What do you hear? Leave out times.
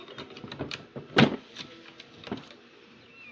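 Quick scratching and clicking of a small tool scraping rust off a mylar capacitor's legs on a CRT TV circuit board.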